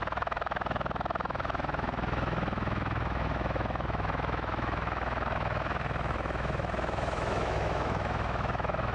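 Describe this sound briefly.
Marine MV-22 Osprey tiltrotor running steadily: a low, even drone from the big proprotors under a broad rushing noise from its twin turboshaft engines.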